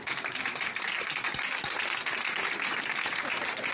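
Studio audience applauding, a dense run of many hands clapping together.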